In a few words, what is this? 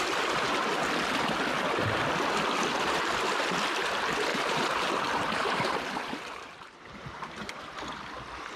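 sea waves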